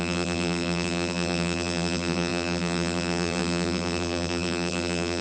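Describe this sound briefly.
Steady jet-turbine noise from a parked jet airliner, a constant rumble with a thin high whine.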